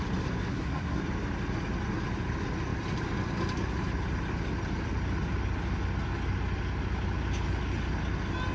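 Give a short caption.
Diesel engine of a semi truck hauling a loaded dump trailer, idling steadily.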